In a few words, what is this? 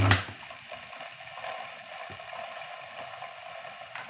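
electric motor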